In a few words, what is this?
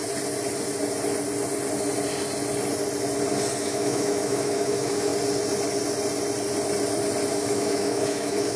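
wood lathe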